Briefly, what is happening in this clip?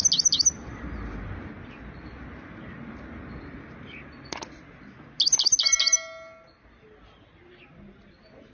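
Himalayan (grey-crowned) goldfinch singing in short bursts of rapid, high twittering notes.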